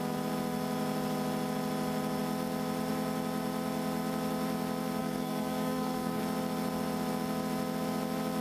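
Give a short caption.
DJI Phantom 2 quadcopter's four brushless motors and propellers whining steadily, heard from the drone's own onboard camera.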